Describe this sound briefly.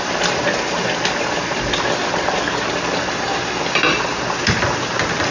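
Chicken curry sauce simmering in a large pot, a steady soft bubbling hiss.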